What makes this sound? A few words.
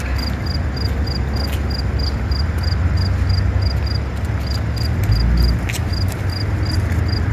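insect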